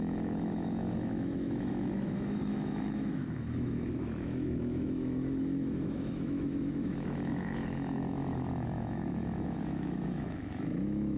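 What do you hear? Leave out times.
Snowbike's dirt-bike engine running under load up a snowy trail. Its pitch rises and falls again and again as the throttle is worked.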